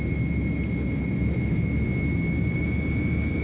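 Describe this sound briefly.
Tupolev Tu-154M's three rear-mounted Soloviev D-30KU-154 turbofans heard from inside the cabin during the climb after takeoff: a steady deep rumble with a high steady whine over it.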